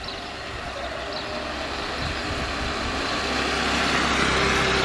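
A motorcycle approaching and passing along a road, its engine growing steadily louder toward the end.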